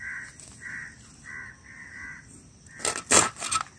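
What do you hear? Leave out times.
Birds calling.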